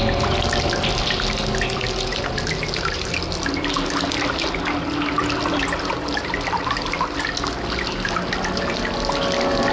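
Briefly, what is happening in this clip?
Water trickling and dripping, faint and steady.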